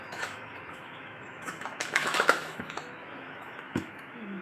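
Cardboard carton being opened and a foil pouch pulled out of it: a short cluster of crinkling and tapping about two seconds in, then a single knock near four seconds.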